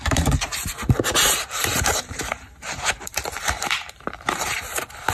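A laminated card and clear plastic binder pouch being handled: plastic rustling and crinkling with scattered taps and clicks, the sharpest click about three and a half seconds in.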